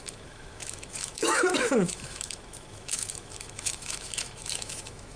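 A woman coughs once, about a second in, a short hoarse burst falling in pitch; she is ill. Around it, light rustles and clicks of plastic packets and small metal charms being handled.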